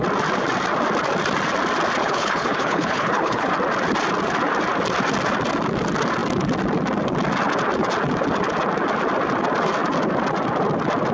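Strong inflow wind blowing steadily against the microphone, a constant rushing noise.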